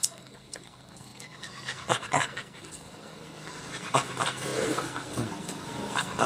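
Small long-haired Bhote (Himalayan) dog panting, louder in the last few seconds, with a few sharp clinks of its metal chain lead in the first half.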